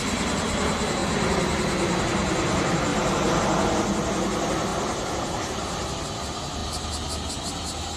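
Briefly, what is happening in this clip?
Cicadas singing in a loud chorus, a rapid even pulsing high up that carries on throughout.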